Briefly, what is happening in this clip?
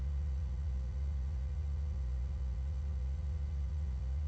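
A loud, steady low-pitched hum made of several constant tones, unchanging throughout.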